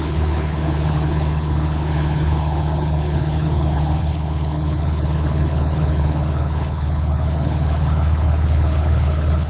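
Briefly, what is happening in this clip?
Kubota DC-70 Plus combine harvester's diesel engine running steadily as the machine drives along on its tracks.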